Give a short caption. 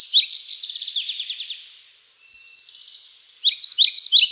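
Songbirds singing: phrases of quick, repeated high chirping notes.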